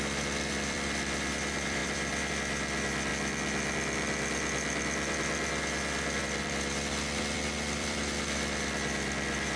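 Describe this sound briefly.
Paramotor engine and propeller running steadily and loud.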